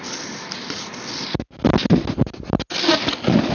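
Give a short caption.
Irregular bursts of scraping, crackling noise from a phone's microphone being handled and rubbed, over a steady low hiss.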